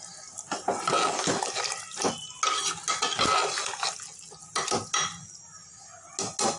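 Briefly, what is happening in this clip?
Steel ladle stirring a wet curry of mushrooms and peas in a pressure cooker pot, scraping and clinking against the metal sides in short spells.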